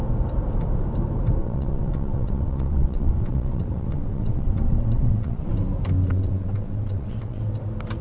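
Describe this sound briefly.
Mercedes-Benz W212 E-Class on the move, heard from inside the cabin: a steady low rumble of road and engine noise, with the air-conditioning fan running on its lowest setting. It swells a little a few times, and faint light ticks come and go on top.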